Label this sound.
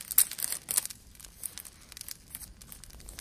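paper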